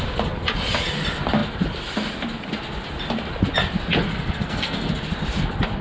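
Footsteps knocking and clanking irregularly on a steel fire tower's wooden stair treads and metal frame, over a low rumble of wind on the microphone.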